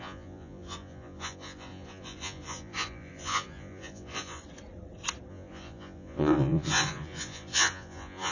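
Knife cutting open a stiff plastic blister pack, with scattered clicks and crackles of the plastic and a louder burst of crackling about six and a half seconds in.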